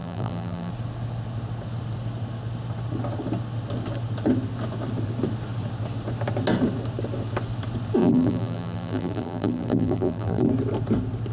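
Scattered knocks and clicks of parts being handled as a rubber gasket is fitted around the fuel tank opening and the plastic fuel pump assembly is lifted into place, over a steady low hum. The loudest knocks come about six and eight seconds in.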